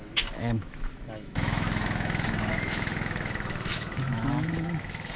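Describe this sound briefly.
Brief talk.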